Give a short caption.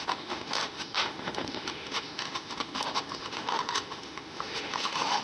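A thin plastic drink bottle crinkling and crackling as it is handled and cut. Irregular sharp clicks and snips come throughout.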